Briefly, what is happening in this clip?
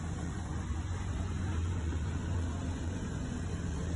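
Engines of a 1997 Sea Ray 55 ft motor yacht running steadily under way, a deep even drone, with wind and the rush of the boat's churning wake over it.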